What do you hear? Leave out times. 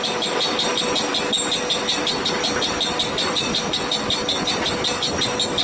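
Vertical lathe turning a slurry pump impeller with a CBN insert: a loud, steady, high-pitched cutting whine.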